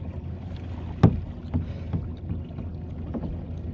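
Steady low rumble of wind on the microphone and water around a kayak, with one sharp knock a little over a second in and a few fainter knocks after it.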